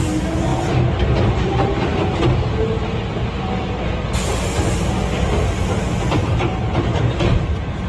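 Railway sounds heard from inside a Hankyu 8300 series commuter train standing at a platform: a steady low rumble with a sharp click about two and a half seconds in and a few smaller clicks later, and a high hiss that comes and goes twice.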